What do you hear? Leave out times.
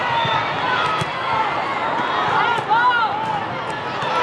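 Indoor volleyball match in a large hall: many overlapping voices of players and spectators calling and shouting, with the smack of volleyballs being hit and bouncing on the court.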